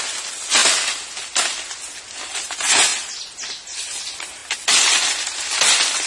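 Leafy branches and twigs rustling and crackling as they are handled and stepped among, a short crackle roughly every second at an uneven pace.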